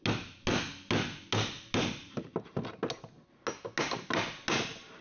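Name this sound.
hammer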